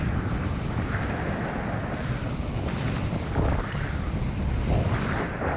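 Wind buffeting the microphone steadily, over the rush and splash of water along the hull of a Hobie 16 catamaran under sail.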